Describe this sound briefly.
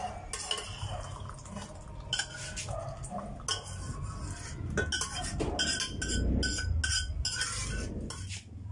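A stainless steel cooking pot clinking and clattering against a ceramic bowl and the tiled counter as it is handled and tipped to pour.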